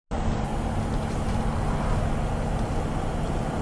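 Steady engine and road noise heard inside a motorhome's cab while it drives along a highway, with a low steady hum under it. The sound cuts out completely for a split second at the very start.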